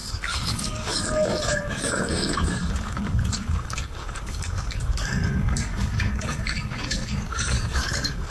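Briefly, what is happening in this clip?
Several people eating rice and beef curry with their hands: chewing and mouth sounds with scattered small clicks, over a steady low hum.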